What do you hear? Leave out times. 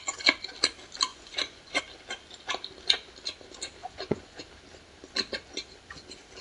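A person chewing food close to the microphone: many small, irregular wet clicks and smacks, with a few louder bites.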